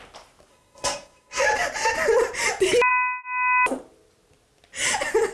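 A woman laughing, with a sharp slap about half a second in. Partway through, a censor bleep of several steady tones replaces the sound for under a second.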